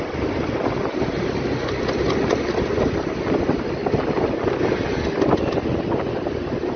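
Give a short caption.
Motorcycle riding through city traffic, heard from the rider's chest: the engine running steadily under a constant rush of wind and road noise.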